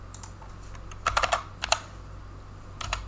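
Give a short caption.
Typing on a computer keyboard: several short runs of keystrokes with pauses between them.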